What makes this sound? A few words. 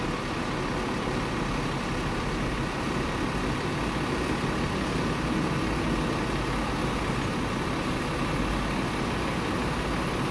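street traffic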